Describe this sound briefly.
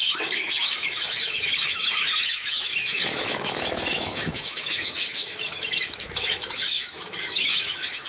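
Many budgerigars chattering and squawking at once in a steady, high-pitched din.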